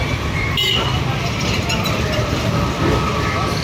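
Steady street traffic rumble under people talking, with a brief sharp high-pitched sound about a second in.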